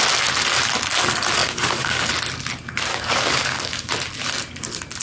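Food packaging crinkling and rustling as it is handled and opened, a dense crackle with sharper snaps, thinning out near the end.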